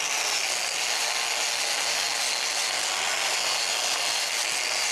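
Angle grinder with a knotted wire wheel running steadily against a steel fillet weld, a constant motor whine over a harsh scrubbing hiss, brushing slag and spatter off a fresh 7018 stick weld.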